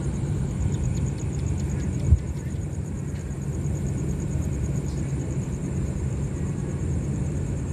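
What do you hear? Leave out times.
Steady low diesel rumble and hum of a passenger train standing at the platform with its engines idling, under a steady high-pitched whine.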